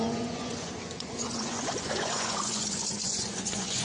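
A steady low motor hum, with an engine rising in pitch and fading out in the first half second, and a single sharp click about a second in. Faint water splashing comes from a hooked bass being brought to the bank.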